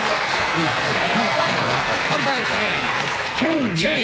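Studio audience applause, with men's voices calling out over it from about a second in, loudest near the end.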